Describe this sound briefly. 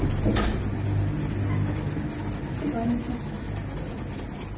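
A sponge scrubbing the metal body of a diecast model VW T1 bus, a soft rubbing noise.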